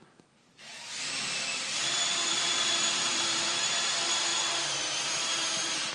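A high-speed electric motor starts about a second in, spins up over about a second and runs steadily with a high whine, then winds down at the end.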